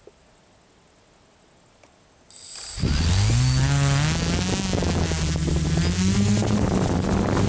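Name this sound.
quadcopter drone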